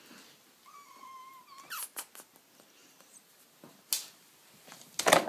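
A British Shorthair kitten gives one short mew about half a second in, then the ball in its plastic track toy knocks and clicks a few times as it is batted. Near the end a loud knock is followed by rustling.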